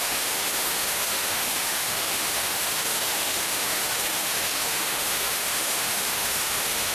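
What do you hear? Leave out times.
Steady rain falling on a wet hard surface.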